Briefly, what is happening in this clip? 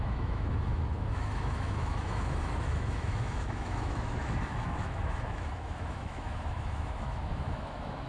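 Steady rumble and wind rush from a moving motorcycle, recorded on a GoPro Hero 7 mounted on the bike: engine and road noise under wind buffeting the camera's microphone.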